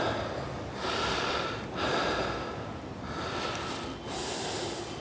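A person breathing heavily close to the microphone, about one breath a second.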